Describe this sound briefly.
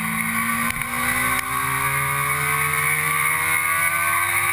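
Sport motorcycle engine running hard at speed, its pitch falling and climbing again and again with the throttle and gear changes.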